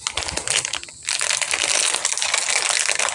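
Paper and clear plastic packaging crinkling as hands unwrap and unfold it: scattered crackles at first, becoming dense and continuous from about one and a half seconds in.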